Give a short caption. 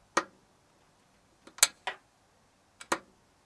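Steel hood prop rod snapping into and out of a new 3D-printed plastic retaining clip.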